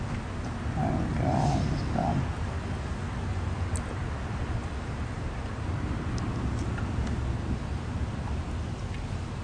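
Engine oil pouring from a plastic bottle into a car engine's oil filler neck, a steady low pour with a few short gurgles about one to two seconds in as air gulps back into the thin-necked bottle.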